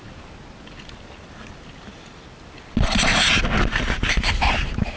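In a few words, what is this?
camera handling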